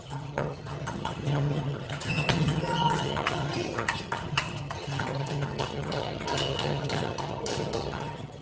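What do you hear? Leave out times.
Table tennis balls clicking off bats and tables in quick irregular succession, the near rally's hits overlapping those from other tables in a large echoing hall.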